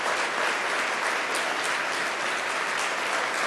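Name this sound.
audience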